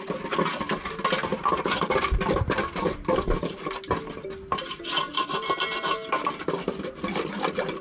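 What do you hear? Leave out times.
A wooden stirring stick scraping and tapping around the inside of a small metal cooking pot as a peanut butter sauce is stirred: an irregular run of scrapes and light knocks.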